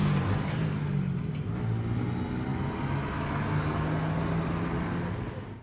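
Jet engines of a twin-engine Boeing 777 airliner at take-off thrust as it climbs out: a loud, steady rumble with low droning tones. About five and a half seconds in, the sound dips sharply to almost nothing for a moment, then comes back.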